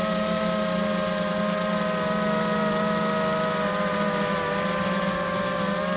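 Tarot 250 racing quadcopter's four brushless motors and propellers whining steadily in flight, heard from its onboard camera, the pitches of the separate motors drifting slightly against each other. A thin, steady high-pitched whistle runs alongside.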